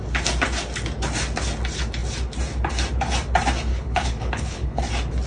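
F1 Bengal kitten digging and scratching in cat litter in a plastic litter box: a quick run of short scratchy rustles, about three a second, starting about half a second in.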